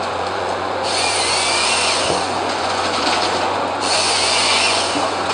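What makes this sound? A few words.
harvester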